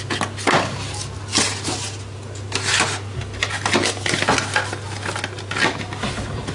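Rustling and crinkling of a clear plastic cash envelope and banknotes being handled and slid in and out of a ring binder, in short scattered rustles, the loudest about half a second in.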